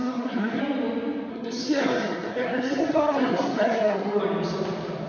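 A man speaking steadily, lecturing.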